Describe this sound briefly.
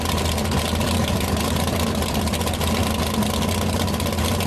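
Big-block Chevy V8 in a 1967 Camaro idling steadily.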